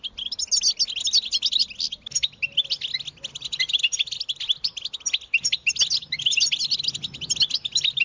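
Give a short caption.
European goldfinch singing: a fast, unbroken twittering of high chirps and trills.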